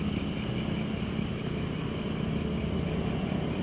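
Insects chirping in a fast, even pulse, about five pulses a second, over a low, steady rumble.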